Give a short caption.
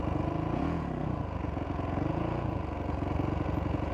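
Honda 450 dirt bike's single-cylinder four-stroke engine being ridden, its pitch rising and falling with the throttle.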